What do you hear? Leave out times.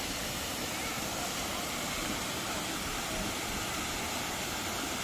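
Steady rush of water tumbling over and between boulders in a rocky stream and small cascade.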